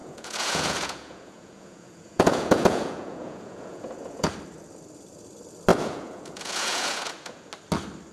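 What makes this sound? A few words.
firework cake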